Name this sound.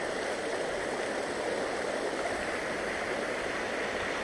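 creek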